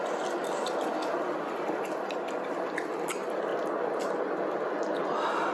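Hotpot broth boiling steadily in an electric hot pot, an even bubbling hiss, with scattered light clicks of chopsticks against the pot and dish.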